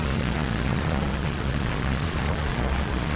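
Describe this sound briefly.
Loud, steady wind buffeting the microphone of a camera mounted on the outside of a car travelling at high speed during a roll race.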